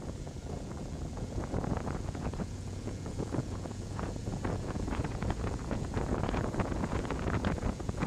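Wind buffeting the microphone of a camera riding on a moving motorcycle, gusty and rumbling, over the low, steady running of the motorcycle's engine. The buffeting grows somewhat louder near the end.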